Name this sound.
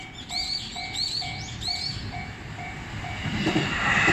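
train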